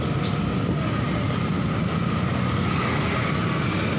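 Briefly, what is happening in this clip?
Steady traffic rumble from motorbike and car engines and tyres on a busy street, heard while moving along with the traffic.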